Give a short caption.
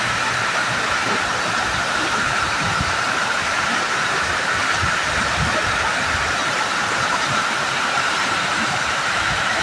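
Steady rush of flowing river water.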